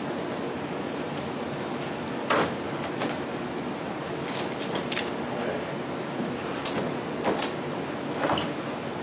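Plastic strapping band on a large cardboard appliance carton coming loose with one sharp crack, followed by lighter clicks, knocks and scrapes as the carton's cardboard flaps are pulled open.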